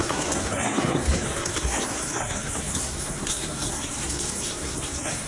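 Steady rain falling: an even hiss with small ticks of drops in it.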